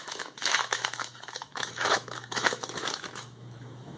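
Foil wrapper of a Pokémon TCG booster pack crinkling as it is pulled open by hand, in quick crackly bursts that stop about three seconds in.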